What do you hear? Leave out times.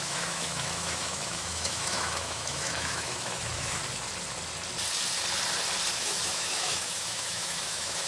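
Goat tripe boiling in a frothy spiced water gravy in a wide pan, bubbling steadily as the liquid cooks down, with a few clicks of a metal spatula in the pan.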